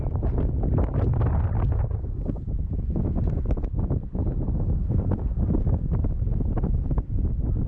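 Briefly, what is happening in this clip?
Strong wind buffeting the camera microphone in gusts, with waves washing against a rocky sea shore underneath.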